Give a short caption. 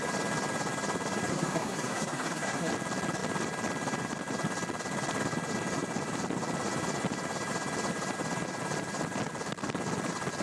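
UH-60 Black Hawk helicopter in flight, heard from inside the cabin: a loud, steady rotor and engine noise with a high steady whine running through it.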